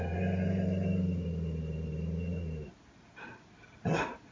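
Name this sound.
dog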